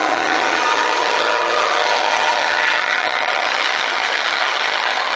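Air horn of the lead CSX GE ES40DC freight locomotive blowing a multi-note chord as it passes, its pitch dropping as it goes by, ending about three and a half seconds in. Beneath it and after it, the steady noise of freight cars rolling on the rails.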